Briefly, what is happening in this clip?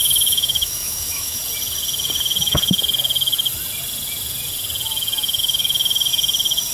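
Chorus of insects.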